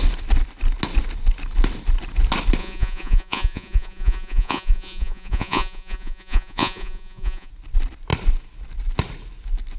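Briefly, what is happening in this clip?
Walking footsteps on a dirt range.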